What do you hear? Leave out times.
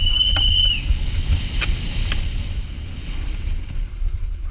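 Wind buffeting a helmet camera's microphone at speed on a downhill mountain bike, with the rattle and knocks of the bike over rough dirt and stone.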